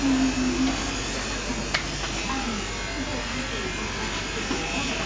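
Indistinct voices talking over a steady buzzing hiss with a low hum, with one sharp click a little before halfway.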